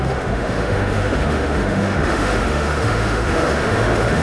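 Oxy-fuel brazing torch flame hissing steadily as it heats the steel tank around the filler neck.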